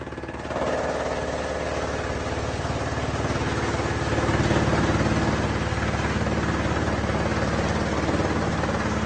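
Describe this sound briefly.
Drum wood chipper running and chipping a feed of branches and bark, with a steady hum and a thin high whine.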